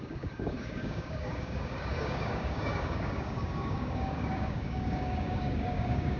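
Airbus Beluga cargo jet's engines whining as it touches down and rolls out, growing a little louder about one and a half seconds in, over a steady low rumble.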